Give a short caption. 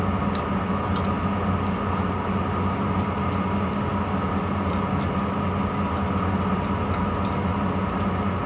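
A steady mechanical hum with a faint high whine, unchanging throughout, with a few faint clicks from hand-mixing rice in a steel bowl.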